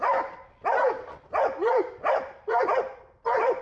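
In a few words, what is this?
dog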